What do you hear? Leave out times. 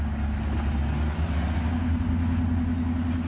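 Off-road vehicle engine running at low revs while rock crawling, its revs rising and falling.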